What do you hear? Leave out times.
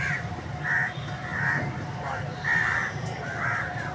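An animal calling in a run of about seven short calls, evenly spaced, over a steady low hum.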